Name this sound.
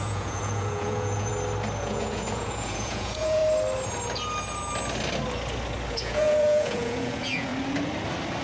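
truck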